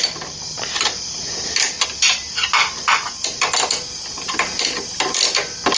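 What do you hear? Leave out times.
Socket ratchet clicking in short, irregular runs as it turns a nylock nut onto a bolt, with the odd metal clink of tools.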